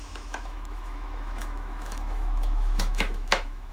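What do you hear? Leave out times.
Cardboard box being handled and opened.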